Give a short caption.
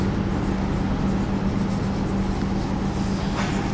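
Marker pen writing on a whiteboard, with faint scratching strokes over a steady low hum.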